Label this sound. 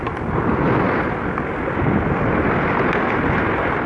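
wind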